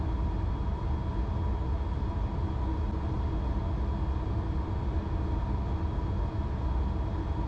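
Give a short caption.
DB class 442 (Bombardier Talent 2) electric multiple unit running at steady speed, heard from the driver's cab. There is a constant low rumble of the train on the rails, with a few steady whining tones held level, and a couple of faint ticks.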